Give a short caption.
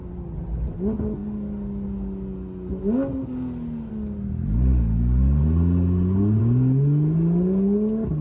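Porsche 911 GT3's naturally aspirated flat-six through a Soul Performance competition exhaust, heard from inside the cabin. The revs sag with two short throttle blips.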